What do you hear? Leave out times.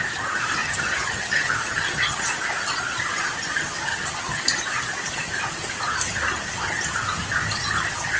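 Steady heavy rain with thunder rumbling low in the background.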